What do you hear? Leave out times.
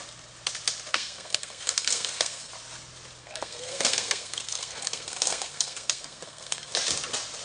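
Suzuki Sierra four-wheel-drive's engine running at low revs while it crawls down a steep bush track.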